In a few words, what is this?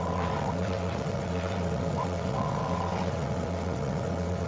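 vehicle engine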